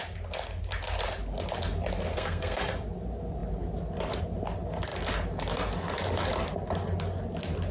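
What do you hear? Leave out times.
Plastic snack wrapping crinkling and crackling in irregular bursts as a package of wafer rolls is handled and pulled open by hand.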